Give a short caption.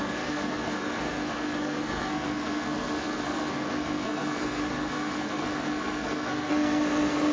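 Dough sheeting line machinery running: a steady mechanical hum with one constant tone under a noisy whir from the motors and rollers.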